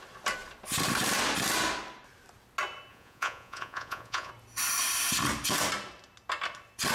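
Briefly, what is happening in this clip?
Pneumatic air wrench running in repeated bursts, tightening the U-bolt clamp nuts on a new exhaust muffler.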